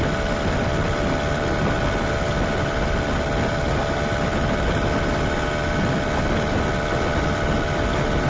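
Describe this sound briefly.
Motorized bicycle's small kit engine running steadily at cruising speed while riding, an even drone with no change in pitch.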